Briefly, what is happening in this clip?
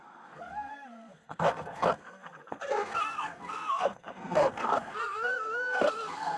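Multirotor drone motors whining and wavering rapidly up and down in pitch, with sharp knocks as the drone thrashes against branches and grass.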